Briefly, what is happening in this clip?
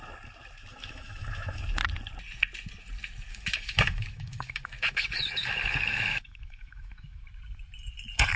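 Underwater sound through a diver's camera: water rushing and gurgling over a low rumble, broken by several single sharp clacks of a multi-band speargun firing.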